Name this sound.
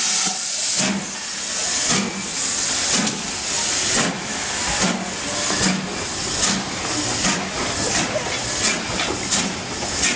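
steam locomotive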